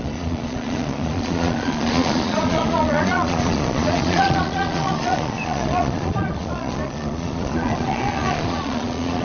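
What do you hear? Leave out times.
Bolt roller coaster cars running along their steel track.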